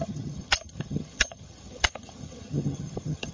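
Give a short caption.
Meat cleaver chopping on a round wooden chopping board: a series of sharp, uneven knocks, some hard and some light.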